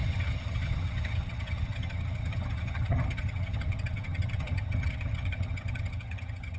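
Seaplane's propeller engine idling on the water, a low uneven throb under a hiss of air past the microphone, fading out near the end.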